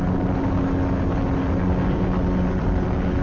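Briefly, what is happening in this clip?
Small outboard motor running loud and steady at cruising speed, driving a boat along.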